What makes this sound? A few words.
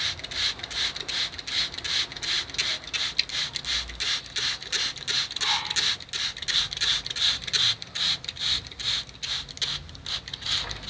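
spray bottle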